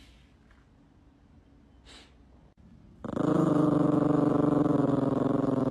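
Yorkshire terrier growling with its head down in a floor vent: a loud, continuous, steady-pitched growl that starts suddenly about three seconds in.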